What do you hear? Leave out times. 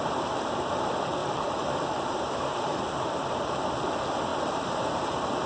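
Creek water rushing steadily through a gap in a beaver dam, a small waterfall pouring into the stream below.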